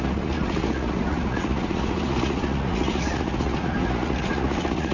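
Steady low engine and road rumble of a moving coach bus, heard from inside the cabin near the front.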